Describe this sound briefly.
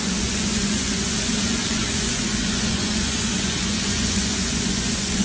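Gravity-feed paint spray gun hissing steadily as compressed air atomises pink paint onto a car body, with a steady low hum underneath.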